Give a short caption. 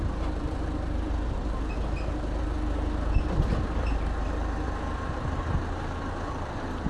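Street traffic noise: a steady low rumble of road vehicles, with a few short clicks.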